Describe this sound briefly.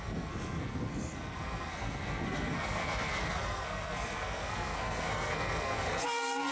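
Indian Railways WDM-3A diesel locomotive passing close by, its engine running with the clatter of its wheels over the rail joints.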